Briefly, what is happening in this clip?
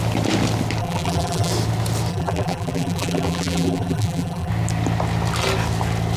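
Hands teasing apart the root ball of a potted wisteria: irregular crackling and crumbling of roots and potting soil, over a steady low hum.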